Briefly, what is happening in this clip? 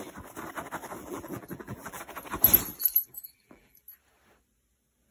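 A cat moving and pawing about on a fabric cushion.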